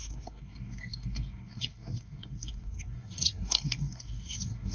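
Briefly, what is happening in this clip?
Irregular wet clicking and smacking mouth sounds of macaques feeding close to the microphone.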